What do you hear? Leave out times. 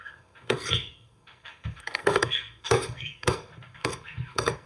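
A metal spoon stirring slime with shaving foam in a bowl: about eight sharp knocks of the spoon against the bowl, with soft squishing of the foamy mix between them.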